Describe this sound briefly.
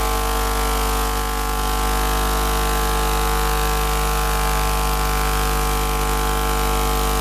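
Steady electrical mains hum with a buzz of many evenly spaced overtones, unchanging throughout; no other sound stands out.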